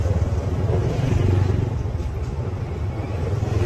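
Road traffic going by: a low rumble of passing motorbikes and cars that swells about one and a half seconds in and again near the end.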